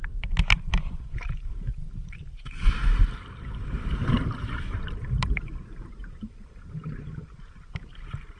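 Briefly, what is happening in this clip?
Underwater sound through a submerged camera.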